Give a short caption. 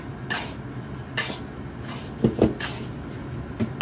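Metal ladle scraping and knocking against a wok as salt and spices are stirred and dry-roasted.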